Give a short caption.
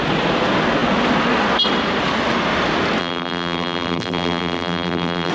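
Steady city street traffic noise from cars on the road beside the sidewalk.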